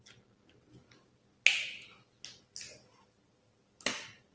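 A few faint, sharp clicks and taps of a pen being handled, the loudest about one and a half seconds in and another near the end.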